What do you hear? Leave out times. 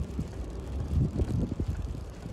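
Outdoor street ambience with wind rumbling on the microphone and faint traffic, broken by a few short clicks.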